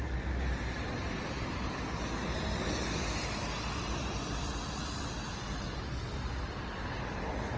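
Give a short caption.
Steady city traffic on a wet road: cars driving past with tyre hiss over a low rumble.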